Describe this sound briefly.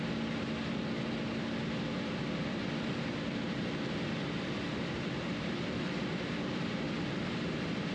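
Stock Honda Civic Type R FN2's naturally aspirated K20 four-cylinder engine at full throttle in top gear above 200 km/h, heard from inside the cabin: a steady high-rpm drone whose pitch creeps slowly up as the car gains speed, under heavy wind and tyre noise.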